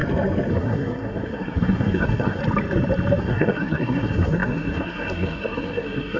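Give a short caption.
Scuba regulator exhaust bubbles heard underwater.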